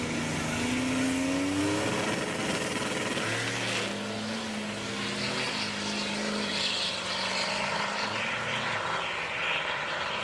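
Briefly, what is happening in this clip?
Buick Grand National's turbocharged V6 accelerating hard off the line.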